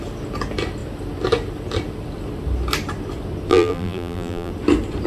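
Fingers and fingernails picking and peeling at the sealed top of a cardboard LOL Surprise toy box: faint scattered ticks and scratches, the loudest about three and a half seconds in.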